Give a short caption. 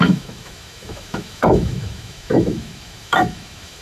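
Split firewood pieces clunking and knocking against each other as they are pulled from a stacked pile and handled.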